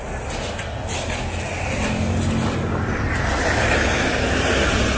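Ford F-150 4x4 pickup truck driving up a slushy, snow-covered road, its engine hum and the swish of its tyres in the slush growing louder as it comes close over the last few seconds.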